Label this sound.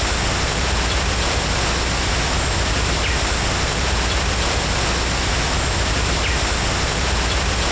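ambience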